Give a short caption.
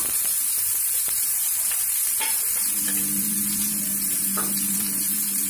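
Onions, green chillies and dals sizzling in hot oil in a nonstick frying pan.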